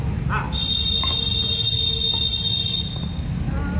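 A badminton racket strikes a shuttlecock once at the start. A steady high-pitched tone then begins just under a second in and lasts about two seconds.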